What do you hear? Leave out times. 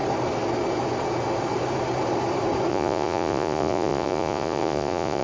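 Cockpit noise of an F-18 Hornet in display flight: a steady rushing roar of engines and airflow with faint high whines.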